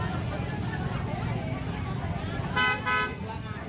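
Two short blasts of a vehicle horn about three seconds in, over steady market chatter and a low rumble.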